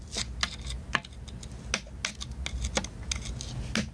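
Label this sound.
digging tool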